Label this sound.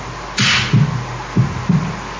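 thumping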